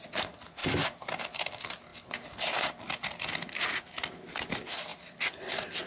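Scissors cutting through several layers of accordion-folded paper: a faint run of short, irregular snips as the blades work around a curved outline.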